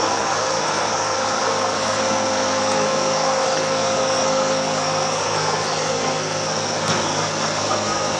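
Steady running noise inside a Sound Transit Link light rail car moving through a tunnel: an even rumble and hiss, with a faint held tone from about one to five seconds in.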